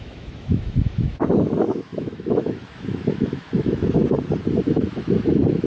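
Irregular rustling and crinkling of hands digging through a plastic bag of dirt and bait worms, thickening about a second in.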